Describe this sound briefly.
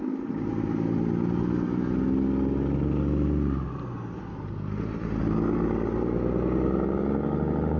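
Scania truck's diesel engine pulling away and accelerating.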